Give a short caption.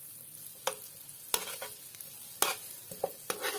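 Sliced onions sizzling as they sauté in hot oil in a frying pan, stirred by a utensil that clicks and taps against the pan at irregular intervals over a steady hiss.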